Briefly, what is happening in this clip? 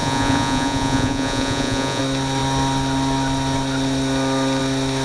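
ParkZone Radian electric RC glider's brushless motor and propeller running at a steady speed, a constant hum with an even whine, heard from a camera on the plane itself with wind buffeting the microphone.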